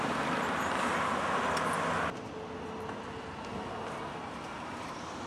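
Busy city street traffic: a steady mix of car and vehicle noise. It is louder at first and drops suddenly to a quieter, even hum about two seconds in.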